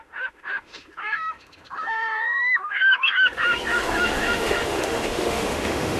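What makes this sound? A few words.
gull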